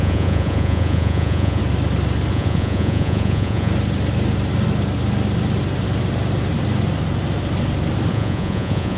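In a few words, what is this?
pickup truck engine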